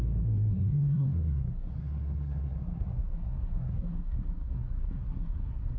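Turbocharged Honda K24 four-cylinder in a 9th-gen Civic Si, heard from inside the cabin: the engine note falls steadily as the car slows, then settles into a steady low idle about one and a half seconds in.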